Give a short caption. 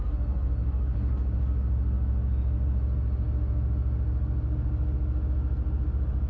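Shacman X3000 heavy truck running fully loaded, its engine and road noise heard inside the cab as a steady low drone.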